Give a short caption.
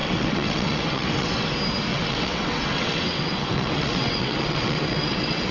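The twin Pratt & Whitney JT8D turbofans of a Kawasaki C-1 military transport running at takeoff power as the aircraft rolls down the runway, lifts off and climbs away. The jet noise is loud and steady.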